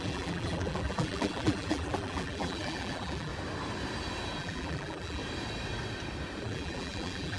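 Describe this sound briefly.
Freight cars of a long freight train rolling past at speed: boxcars, open-top cars and tank cars. Their steel wheels make a steady rumble with a clickety-clack over the rail joints, swelling and easing as the cars go by.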